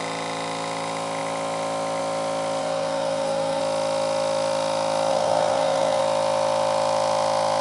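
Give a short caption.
Clarke 1.5-gallon air compressor's piston pump running with a steady hum, growing slowly louder as the tank fills.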